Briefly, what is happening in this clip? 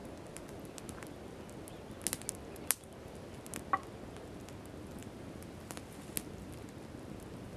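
Wood campfire crackling, with irregular sharp pops and snaps over a steady low hiss.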